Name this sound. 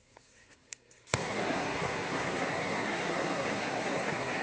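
gas torch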